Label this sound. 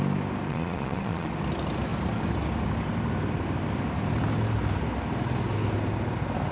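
police procession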